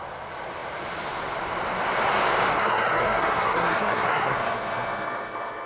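A train passing on a neighbouring track while the recording train stands at the platform: its noise swells to a peak about two and a half seconds in and then fades away.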